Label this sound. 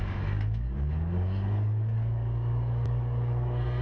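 car engine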